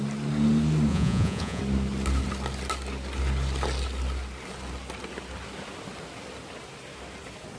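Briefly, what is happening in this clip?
A motor vehicle's engine passes by: a low hum that swells.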